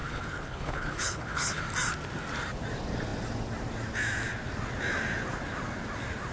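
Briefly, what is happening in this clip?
American crows cawing, several harsh caws.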